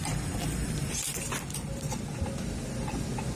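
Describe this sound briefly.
Screwdriver and small metal parts clinking and tapping against the sheet-metal casing of an inverter air-conditioner part as it is taken apart. Scattered sharp taps.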